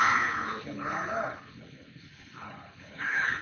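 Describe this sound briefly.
Harsh animal calls, four in a row.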